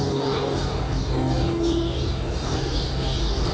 Soundscapes > Nature
A recording at Blithfield Reservoir, Staffordshire. Morning time.
recording, natural, birds, field, reservoir, nature